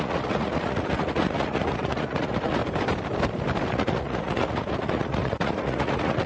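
Wind buffeting the microphone: a steady, uneven rushing noise with no clear tone in it.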